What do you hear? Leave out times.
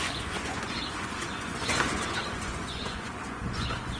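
Cheetah cub scuffling on dirt and batting a stuffed toy: soft rustles, scrapes and light thumps, with faint high chirps now and then.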